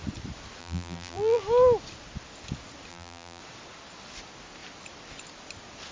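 Footsteps crunching in firm snow, with a short two-note voiced call, rising and falling twice, about a second in.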